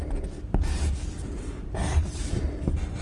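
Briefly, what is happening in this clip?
Pencil sketching on paper: irregular short scratching strokes, some quick and light, some longer, over a low rumble and a faint steady hum.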